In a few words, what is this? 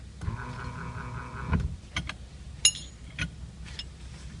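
electric motor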